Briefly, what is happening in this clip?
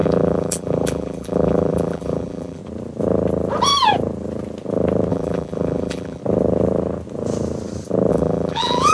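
Kitten purring steadily and faintly, the purr pulsing in a regular rhythm with its breathing.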